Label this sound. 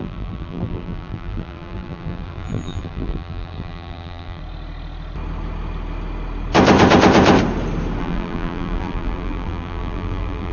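machine gun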